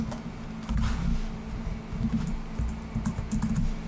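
Typing on a computer keyboard: irregular keystroke clicks, heard over a low steady hum.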